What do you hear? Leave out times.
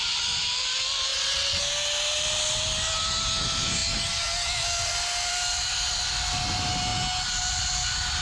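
Zipline trolley pulleys running along the cable.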